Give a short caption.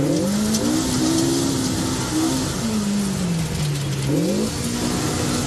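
Polaris RZR side-by-side's engine driving a rough dirt trail.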